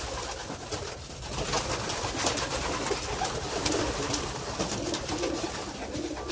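Racing pigeons cooing in their loft, with a run of short low coos through the middle and scattered sharp clicks.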